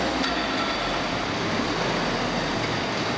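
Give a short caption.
Boom lift's motor and hydraulic pump running steadily, a machine noise with a faint steady whine.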